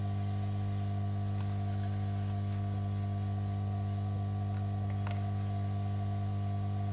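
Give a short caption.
Hot air rework station blowing steadily onto a flash memory chip to melt its solder for removal: an even hiss of air with a steady hum under it.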